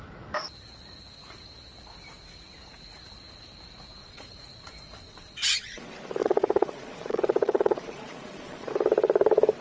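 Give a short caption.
A toad calling.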